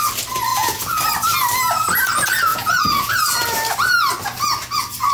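Four-and-a-half-week-old Norwegian Buhund puppies whining and squealing while they play-wrestle: a near-continuous string of short, high-pitched whines that rise and fall, several a second.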